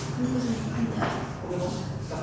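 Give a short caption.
Indistinct speech from a voice in the room.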